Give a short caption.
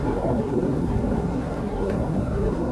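1966 Aero L-29 Delfin jet trainer's single turbojet engine passing overhead: a loud, steady rumble that swells and fades in waves.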